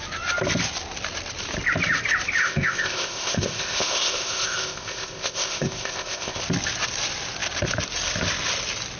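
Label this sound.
knife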